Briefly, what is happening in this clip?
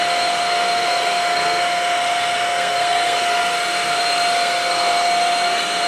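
Shark Rocket stick vacuum's motor switched on and running at full speed with a very high-pitched whine over a loud rush of air, measured at 86 decibels.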